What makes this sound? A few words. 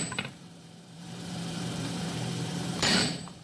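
hammer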